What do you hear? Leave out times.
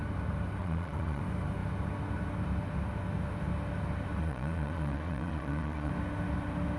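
Volvo wheel loader's diesel engine working hard while driving a front-mounted snow blower that throws snow into a dump trailer.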